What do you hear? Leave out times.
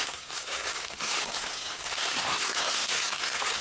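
Plastic shipping mailer being torn open and crinkled by hand, irregular crinkling and rustling with a few brief lulls.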